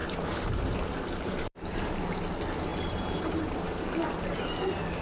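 Chicken curry simmering in a steel pot: a steady, soft bubbling hiss of the liquid cooking.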